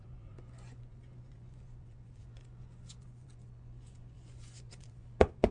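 Hands handling a trading card in a hard clear plastic holder: faint light scrapes and small ticks, then three sharp clicks in quick succession near the end.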